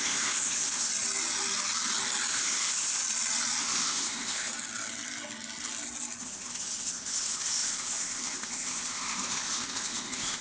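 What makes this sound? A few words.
model train motor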